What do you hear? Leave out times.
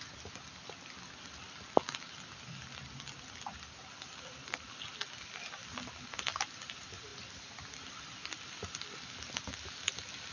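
Light drizzling rain: a steady hiss with many scattered sharper ticks of drops landing on nearby surfaces and puddles.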